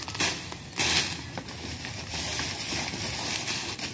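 Dry leaf litter and fallen palm fronds crunching and crackling as they are dug into and raked apart with a long-handled tool and by hand, in repeated sharp rustling bursts, loudest in the first second or so.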